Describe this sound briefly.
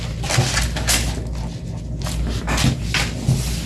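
Pink padded poly mailer crinkling and rustling as it is handled and items are packed into it, with scattered small clicks and taps.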